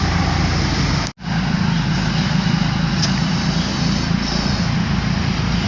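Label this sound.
traffic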